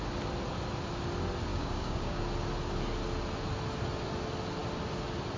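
Steady roar of a river in spate: brown floodwater spilling from an overflowing dam after heavy rain rushes past bridge piers. A faint steady hum runs underneath.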